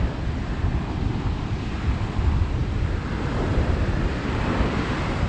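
Ocean surf breaking and washing up the beach, with a wash swelling about four and a half seconds in, under wind buffeting the microphone in low gusty rumbles.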